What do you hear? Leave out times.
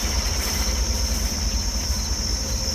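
2015 Chevy Silverado pickup's engine idling with a steady low rumble.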